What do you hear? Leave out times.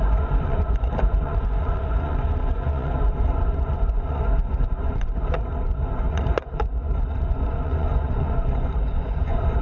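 Steady wind and rolling road noise on a handlebar-mounted action camera as a road bike rides along a paved park road, with a few sharp clicks.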